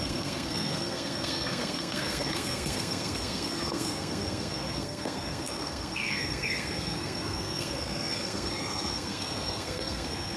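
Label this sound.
insect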